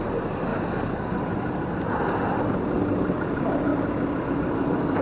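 A motor vehicle's engine running steadily, with road noise.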